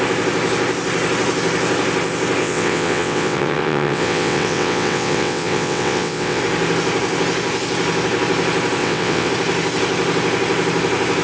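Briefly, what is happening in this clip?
Steady machine hum of an air compressor running, under the hiss of a compressed-air paint spray gun laying on a colour coat.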